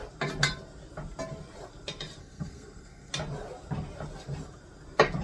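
Wooden spoon stirring in a metal soup pot: a few light, scattered knocks and scrapes against the pot, with two sharper clicks near the end.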